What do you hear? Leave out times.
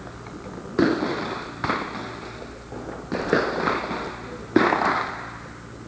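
Smallbore .22 rimfire target rifles firing on a 50 m prone range: about seven sharp cracks from different shooters at irregular intervals, each trailing a short echo.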